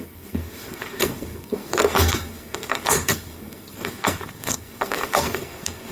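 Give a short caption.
Slime being stretched, pulled apart and squeezed by hand, giving irregular wet, sticky pops and clicks.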